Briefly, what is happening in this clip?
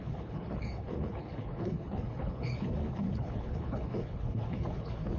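Water sloshing and churning around a moving pedal boat.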